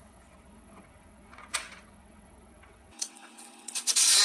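Hand ratchet clicking rapidly near the end as it turns an 8mm bolt to refit a plastic underbody flap. A couple of single light clicks come before it.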